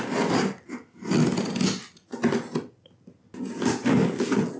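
Packing tape on a cardboard box being slit with a pocket knife and ripped off in four separate tearing pulls.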